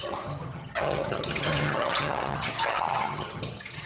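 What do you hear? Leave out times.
Bathwater sloshing and splashing as a clothed person moves and rolls over in a filled bathtub. It comes in irregular bursts.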